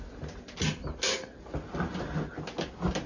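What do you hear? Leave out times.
A wooden floor hatch to a cellar being opened and a metal bucket handled.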